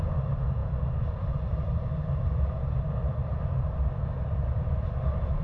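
Suzuki GSX-R125 motorcycle ridden at a steady speed, heard from on the bike: a steady low engine drone mixed with road and wind rumble, cutting off abruptly at the end.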